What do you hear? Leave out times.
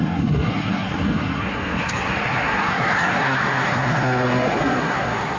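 A car passing on the street.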